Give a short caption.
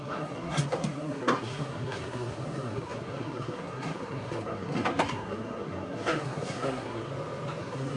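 Metal tongs clanking against a stainless steel stockpot and mesh colander as chunks of braised beef are lifted out, a handful of short clanks scattered over a steady kitchen hum.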